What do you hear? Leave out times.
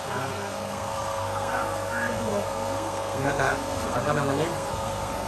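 A steady machine hum made of several fixed tones, with faint voices over it.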